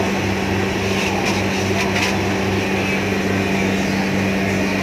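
Steady electric hum and fan drone from an electric cooktop, with a low throb pulsing a few times a second and oil sizzling faintly in the frying pan. A few light utensil clicks come about one and a half to two seconds in.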